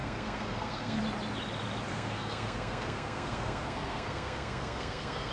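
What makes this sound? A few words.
bird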